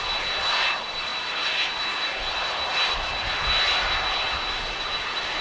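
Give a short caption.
Boeing 737-800's CFM56-7B jet engines during the landing roll: a steady rushing noise under a high, steady whine.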